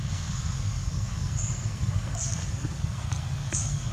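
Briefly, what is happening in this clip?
Outdoor ambience.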